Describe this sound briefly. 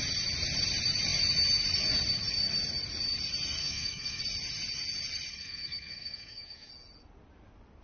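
Electric locomotive moving freight wagons during shunting.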